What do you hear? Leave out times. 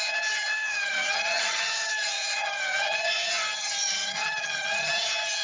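Electric hand planer motor whining down in pitch.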